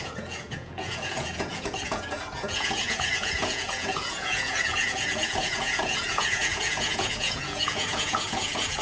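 Wire whisk beating eggs and sugar in a ceramic bowl for a flan custard: rapid, continuous strokes of the wires scraping and clinking against the bowl, louder from about three seconds in.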